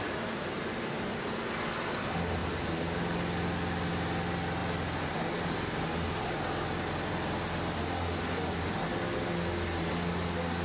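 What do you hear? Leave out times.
CNC vertical milling machine pocketing a steel block with a milling cutter at 1300 rpm and 0.6 mm depth of cut: a steady hiss of cutting, with a low drone that drops out and returns several times.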